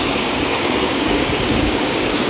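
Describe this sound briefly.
Small mountain creek running steadily over rocks and fallen logs, a continuous rushing and trickling of water, with occasional low thumps underneath.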